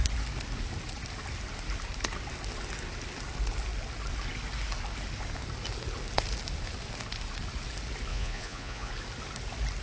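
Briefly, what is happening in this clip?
Wood fire crackling over a steady low rush.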